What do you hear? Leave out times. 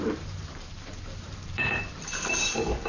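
Crockery and glass being handled and set down on a wooden table, a series of clinks and knocks with short ringing. The pieces are a small ceramic bowl, a mug and the glass jar and lid of a coffee grinder.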